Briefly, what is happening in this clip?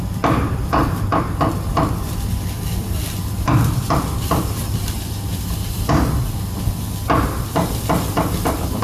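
Open cooking fire crackling.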